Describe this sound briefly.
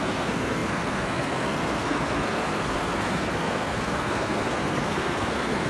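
Muddy flash-flood water rushing in a torrent, a loud, steady roar of water.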